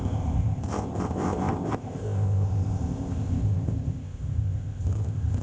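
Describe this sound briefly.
Skoda Octavia 1.8 TSI turbocharged four-cylinder revved repeatedly through a tuned exhaust.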